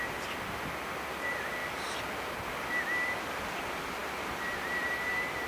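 Steady rushing hiss like outdoor wind noise, with a faint, thin high whistle that holds a note and dips briefly in pitch four or five times.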